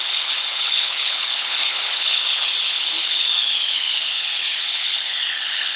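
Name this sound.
power tool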